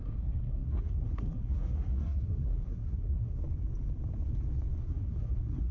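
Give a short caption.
Steady low rumble of a vehicle driving along a sandy dirt track, with a few light knocks from the rough ground.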